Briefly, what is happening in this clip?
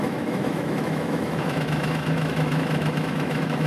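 Volvo B10BLE bus's rear-mounted six-cylinder diesel engine heard from inside the saloon, running steadily as the bus drives.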